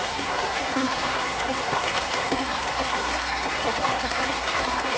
Paper Dome, 桃米里 Nantou County - sound of the Flow
sound of the Flow
Zoom H2n MS+XY